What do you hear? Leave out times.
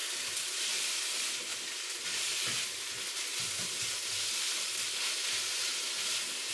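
Washed rice frying in oil in a pan, sizzling steadily while a utensil stirs it, with a few light scrapes and taps.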